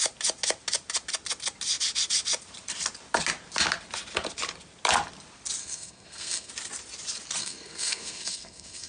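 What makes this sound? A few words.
ink pad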